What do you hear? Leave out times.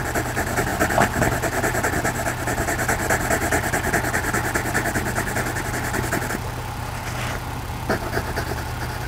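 Blue coloured pencil shading on drawing-pad paper.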